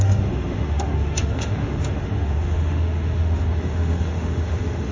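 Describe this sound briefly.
Ratchet wrench tightening the bolts on a truck engine's fan hub: scattered sharp metallic clicks and clinks at irregular intervals, over a steady low hum.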